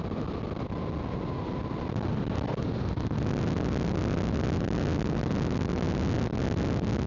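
Cars' engines and exhausts running at speed, mixed with wind and road noise from a moving car. The sound grows louder about one and a half seconds in.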